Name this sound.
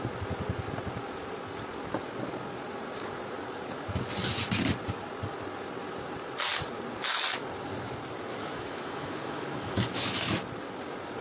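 cordless drill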